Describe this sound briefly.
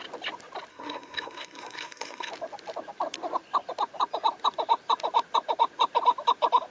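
Chukar partridges calling: rapid, repeated cackling notes from several birds.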